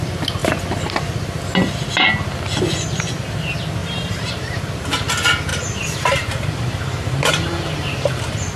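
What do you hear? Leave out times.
Outdoor ambience with small birds chirping here and there over a steady low hum, and a few sharp clicks.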